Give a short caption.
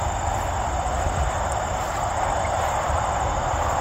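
Insects trilling steadily: a high-pitched, finely pulsing chorus like crickets in the grass, over a low steady rumble.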